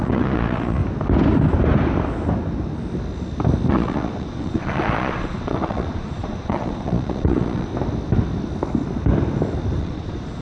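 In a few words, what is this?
fireworks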